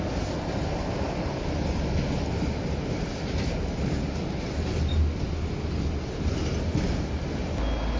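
Moving city bus heard from inside the cabin: a steady low rumble of engine and road noise, settling into a steadier low hum near the end.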